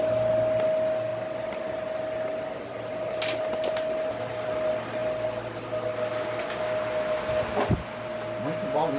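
Philco PVC491PA ten-blade electric fan running, a steady motor hum with a high tone over it. A few clicks and knocks come in the middle as the fan is handled and moved.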